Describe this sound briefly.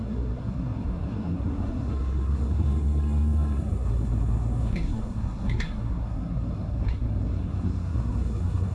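Ride noise inside a Dennis Trident 2 double-decker bus with an Alexander Dennis Enviro400 body, heard from the upper deck while under way: a steady low engine and drivetrain drone with road noise.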